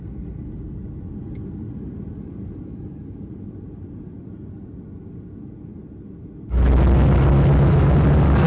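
Cabin noise of a SpiceJet jet airliner rolling along the runway after touchdown: a steady low rumble. About six and a half seconds in it cuts sharply to a much louder steady rumble with a low hum.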